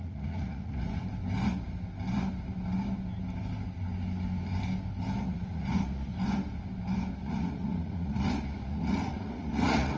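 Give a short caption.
Two Ford FE V8 drag cars idling lumpy at the starting line.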